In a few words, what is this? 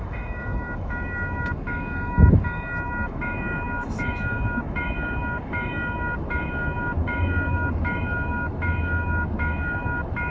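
crossing bell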